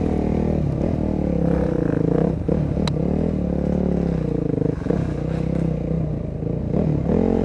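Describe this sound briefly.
Dirt bike engine running as the bike rides a trail, its pitch rising and falling again and again as the throttle is worked. A few sharp clicks and some clatter come through.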